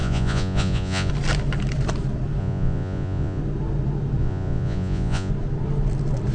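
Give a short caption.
Small foil seasoning sachets and plastic packets crinkling and rustling as they are picked up by hand, in several short bursts of crackles over a steady low hum.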